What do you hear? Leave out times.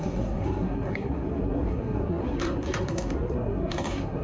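A person eating yakisoba in a quiet room.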